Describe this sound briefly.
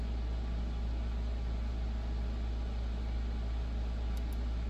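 A steady low machine hum, even in level throughout.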